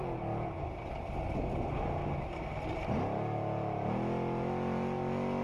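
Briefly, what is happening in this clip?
Trophy Truck's 900-horsepower racing engine heard from inside the cab at full race pace. The revs climb in long pulls and fall back again and again through gear changes and lifts off the throttle.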